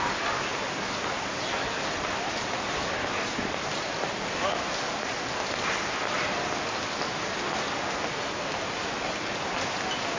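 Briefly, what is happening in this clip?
Outdoor ambience.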